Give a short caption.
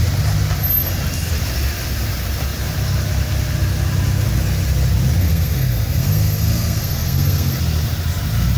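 Several Suzuki Jimny 4x4s driving slowly past in turn with their engines running at low revs.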